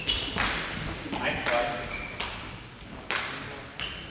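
Sports shoes squeaking briefly on a sports-hall floor as players move about, with a few sharp clicks of a table tennis ball, the loudest near the end.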